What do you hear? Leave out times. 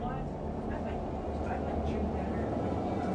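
REM automated light-metro train running along an elevated track, a steady rumble of wheels and traction motors from inside the car.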